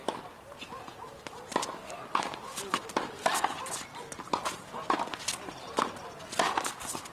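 Tennis balls struck by rackets and bouncing on a hard court, a string of sharp knocks about once a second, with footsteps.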